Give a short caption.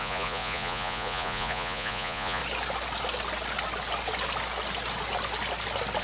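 Aquarium water trickling and splashing steadily, with a constant low hum underneath.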